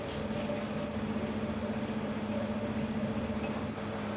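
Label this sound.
hum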